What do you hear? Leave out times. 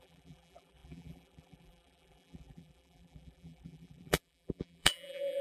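A single .22-250 Remington rifle shot.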